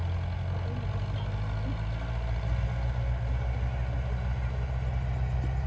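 Diesel engines of a small bulldozer and loaded dump trucks running with a steady low drone, its pitch shifting slightly about two seconds in.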